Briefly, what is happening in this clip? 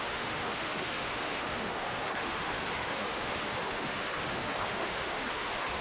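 Steady rushing wind noise buffeting the microphone of a camera on a vehicle moving at road speed, covering almost everything else.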